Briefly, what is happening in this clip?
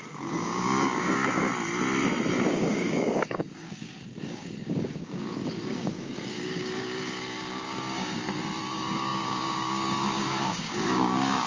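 Small ATV engine revving up and down again and again as the quad slides around on snow, its pitch rising and falling with the throttle.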